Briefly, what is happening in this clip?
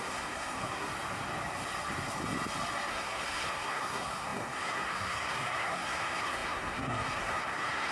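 4-8-2 steam locomotive running slowly along yard track: a steady hiss of steam with clicks and clanks from the wheels and running gear over the rails.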